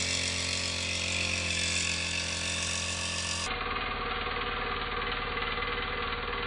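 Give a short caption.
Small engine of a backpack power sprayer running steadily under load while it blows a pesticide mist, its pitch shifting slightly a few times.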